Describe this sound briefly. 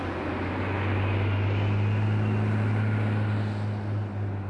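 Boeing 747-8F freighter's four GEnx turbofan engines running at taxi power as the jet rolls slowly past: a steady jet whine over a low rumble.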